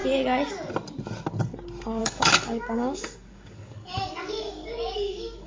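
Children's voices chattering with the clatter of kitchen dishes and utensils, including a few sharp clinks in the first half, as a meal is prepared in a bowl.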